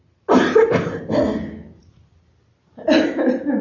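A man coughing close to a microphone: a quick run of about three coughs starting half a second in, then another short cough about three seconds in.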